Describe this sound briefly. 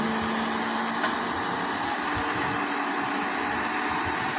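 Hyundai crawler excavator's diesel engine running steadily as the machine digs, its note shifting a little with the hydraulic load, with wind buffeting the microphone.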